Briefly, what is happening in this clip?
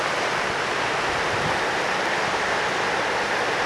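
Mountain river rushing, a steady, unbroken sound of flowing water.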